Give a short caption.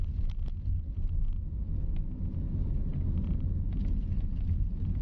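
Sedan driving on a narrow road, heard from inside the cabin: a steady, heavy low rumble of tyres and engine, with many small clicks and knocks scattered through it.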